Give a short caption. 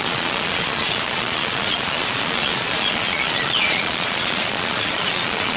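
Steady rainfall on garden foliage, with birds giving short scattered calls throughout.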